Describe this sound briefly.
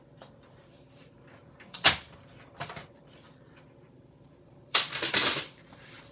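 Paper trimmer and cardstock being handled.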